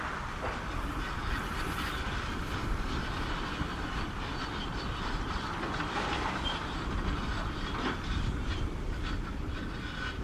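Tracked Hitachi excavator working a heap of broken stone: its engine runs steadily under scattered knocks and clatter of rock in the bucket.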